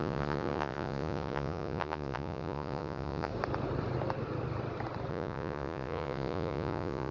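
Steady vehicle and road noise with wind buffeting the microphone: a constant low engine hum under a rushing hiss. Several sharp clicks in the first half.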